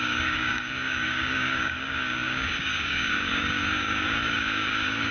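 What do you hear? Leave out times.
Yamaha ATV engine running steadily under throttle, heard from the rider's helmet.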